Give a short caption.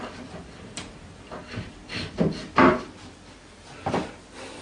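Irregular knocks and clatters of flat-pack particleboard shelving being handled and fitted together, about nine separate bumps.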